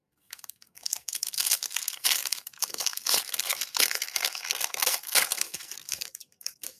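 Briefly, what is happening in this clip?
Foil wrapper of a Donruss football trading-card pack being torn open and crinkled by hand.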